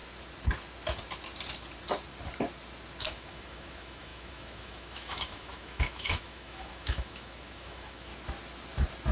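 Scattered soft clicks and taps, close to the microphone, from hands handling glass drink jars and barbecue skewers on a plate; the loudest tap comes about half a second in.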